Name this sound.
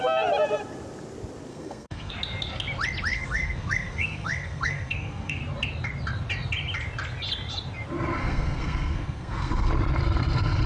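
myna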